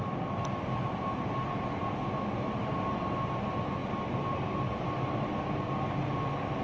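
Santa Lucia stenter (fabric tentering and finishing machine) running steadily under test, woollen fabric passing over its rollers: a continuous mechanical rumble with a steady whine.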